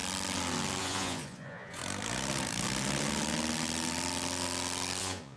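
Four-cylinder demolition derby car engines revving hard over a loud, rough exhaust noise. The pitch climbs and sags in two long sweeps, dropping off briefly about a second in and again near the end.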